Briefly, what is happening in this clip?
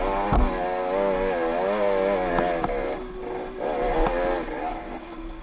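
Dirt bike engine revving up and down as it is ridden, its pitch rising and falling with the throttle, with a few sharp knocks along the way.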